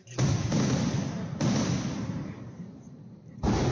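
Aerial fireworks shells bursting overhead: a loud bang just after the start, a second about a second later and a third near the end, each trailing off as it fades.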